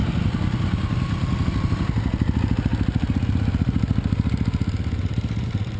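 Dirt-bike engine running close by at low, steady revs, a rapid even low pulse.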